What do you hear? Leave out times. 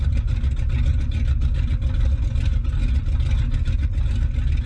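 Motorboat engine running steadily at speed, a deep even rumble, with the wake churning and splashing behind the stern.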